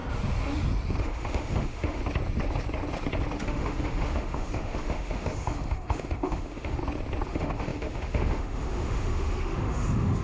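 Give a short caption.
Mountain bike rattling down stone stairs: a rapid, irregular run of knocks as the tyres and frame hit each step, over a steady rushing noise.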